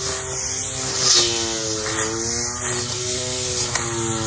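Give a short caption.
Battery-operated weed eater with a cutting blade, its electric motor whining steadily.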